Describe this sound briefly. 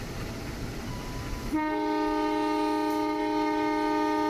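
Passenger train standing with its diesel engines running in a steady rumble.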